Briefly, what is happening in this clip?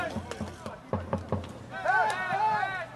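Shouting and chatter from players, coaches and spectators on a football sideline.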